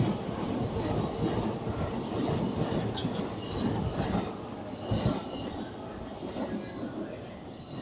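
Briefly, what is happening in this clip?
A JR East E233-1000 series electric train pulling out of the station and rolling past close by, with wheel and rail noise from its cars.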